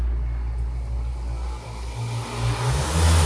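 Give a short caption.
Rustling and knocking of plastic plant pots, orchid leaves and bark potting mix being handled, with low rumbles on the microphone.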